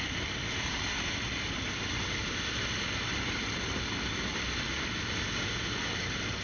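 Antique motorcycle engines running steadily at idle, a low even drone.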